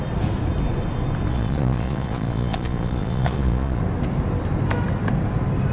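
Irregular computer keyboard keystrokes and mouse clicks as code is typed into an editor, over a steady low hum.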